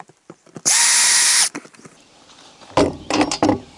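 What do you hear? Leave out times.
Cordless drill/driver backing out the four screws of an RV power inlet plate: four short bursts of steady motor whine.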